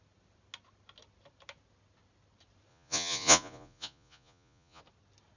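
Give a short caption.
Light metallic clicks and ticks from handling the BS-0 dividing head's index crank and sector arms against the index plate.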